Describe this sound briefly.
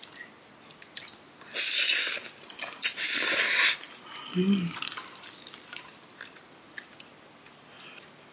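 A person eating instant stir-fried ramen noodles close to the microphone, chewing and slurping.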